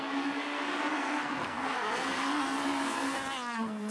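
Rally car engine running hard at high, steady revs over a dense rush of tyre and road noise. About four seconds in, the engine note changes abruptly to a slightly lower steady tone.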